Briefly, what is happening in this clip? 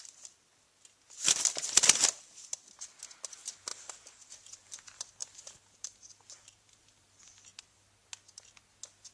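A galah cockatoo moving about, making scattered light clicks, taps and scratches.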